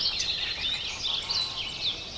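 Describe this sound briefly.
Several songbirds singing and calling over one another: overlapping chirps, fast trills and short high whistled notes, one after another.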